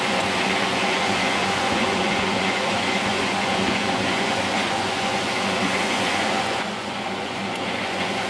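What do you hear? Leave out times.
Double-brush manual carpet washing machine running steadily, its motor and rotating brushes making a continuous hum and hiss.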